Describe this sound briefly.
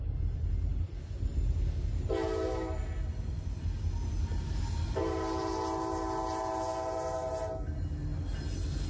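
Norfolk Southern freight train's diesel locomotives approaching and passing, their air horn blowing four blasts (long, long, short, long), the grade-crossing signal.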